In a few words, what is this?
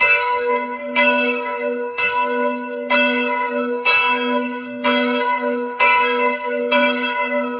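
church bell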